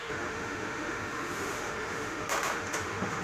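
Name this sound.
knocks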